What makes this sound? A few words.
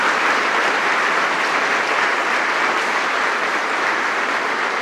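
audience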